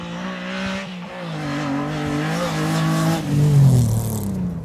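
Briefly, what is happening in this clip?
Alfa Romeo 156 ice racing.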